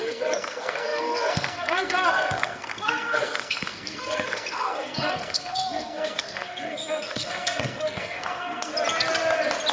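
A basketball being dribbled on a hardwood gym floor, with repeated bounces. Sneakers squeak in short rising-and-falling chirps, and voices call out across the gym.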